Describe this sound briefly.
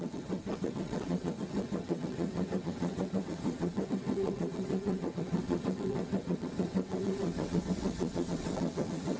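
W.G. Bagnall saddle-tank steam locomotive Florence No. 2 working along the line, heard close up from its footplate, its exhaust beating rapidly and steadily.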